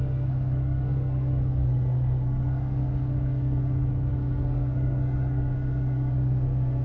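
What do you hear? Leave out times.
Hyundai mini excavator's diesel engine running steadily, heard from the operator's cab as a loud, even drone.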